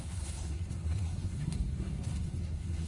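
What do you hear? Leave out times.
Scattered light clicks and taps as the head unit's plastic dash trim is handled and a screwdriver and screw are picked up, over a steady low hum.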